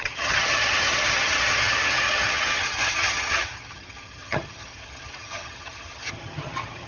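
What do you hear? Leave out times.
Marinated beef bulgogi sizzling in a hot ceramic frying pan.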